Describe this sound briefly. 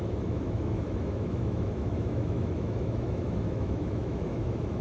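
Loud, steady machinery drone with a low hum, unchanging throughout.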